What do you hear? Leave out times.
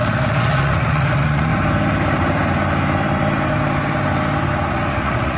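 Double-stack intermodal freight cars rolling past on the rails.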